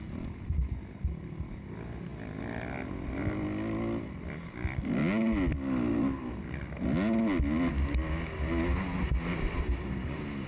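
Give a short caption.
Motocross dirt bike engine revving up and falling off again and again as it is ridden over the track, heard from a helmet-mounted camera, with repeated low thumps and buffeting.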